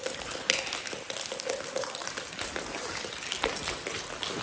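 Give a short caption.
Water dripping from icicles into a still pool: faint, scattered drips over a soft, steady patter.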